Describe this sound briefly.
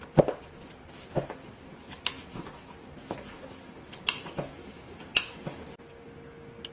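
Two wooden spoons tossing sauce-coated glass noodles in a stainless steel bowl.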